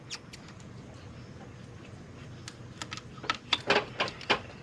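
Pliers clicking and creaking against a plastic engine hose fitting as it is wiggled and pulled loose: a few light clicks at first, then a quick run of clicks and creaks in the second half.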